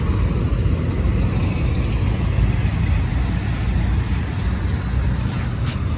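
Steady low rumble of wind buffeting the microphone, mixed with road traffic running on the highway.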